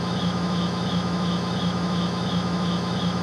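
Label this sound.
drone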